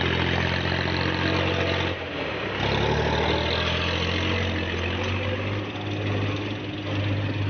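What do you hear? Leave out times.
Diesel tractor engines working under load as they haul trolleys of dug earth. The engine note rises and falls.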